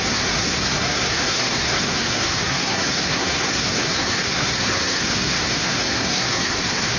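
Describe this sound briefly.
Waterfall in flood: a loud, steady rush of whitewater pouring over and around boulders.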